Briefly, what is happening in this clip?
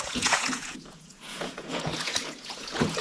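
Shallow water splashing and sloshing as lightweight solo canoes are waded and lifted out of a pond, with scattered knocks from the hulls and paddles.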